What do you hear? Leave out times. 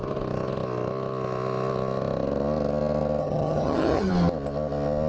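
Yamaha DT 125 two-stroke single-cylinder dirt bike engine being ridden off-road.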